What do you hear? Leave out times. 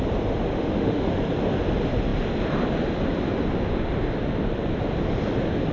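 Surf washing in over rocks in a steady rush, mixed with wind buffeting the microphone.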